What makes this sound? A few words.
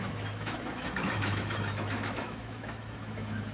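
excavator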